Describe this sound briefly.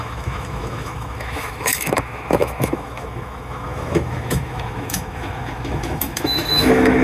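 Electric heat press clamping down at 385°F: a few handling clicks.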